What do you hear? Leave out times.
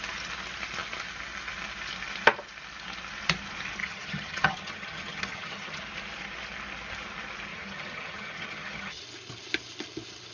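Kimchi, shrimp and sauce sizzling in a nonstick frying pan while a spatula stirs and scrapes, tapping sharply against the pan many times.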